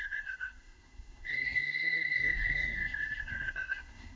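Elk bugle: a high, clear whistle held steady and then falling away with a warble, heard twice. The tail of one call fades in the first second, then a full call of nearly three seconds follows.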